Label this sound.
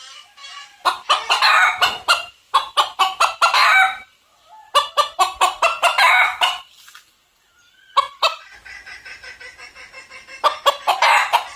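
junglefowl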